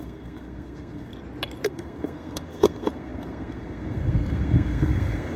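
A few sharp clicks and taps in the first half, then a low rumble of a passing road vehicle building from about four seconds in.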